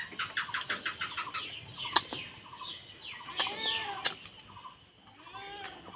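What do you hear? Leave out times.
Chickens clucking now and then, a handful of short calls spread through, with light clicks of fingers working rice on a steel plate.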